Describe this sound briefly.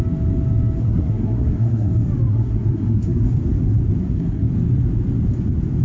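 Steady low rumble of an airliner cabin in the climb after takeoff, the engines and airflow heard through the fuselage.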